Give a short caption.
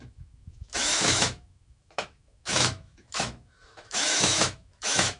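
Cordless drill driving deck screws into 2x6 lumber: a few short trigger pulses.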